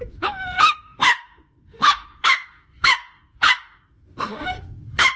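A dog barking: a run of about nine short, sharp barks at uneven gaps of roughly half a second.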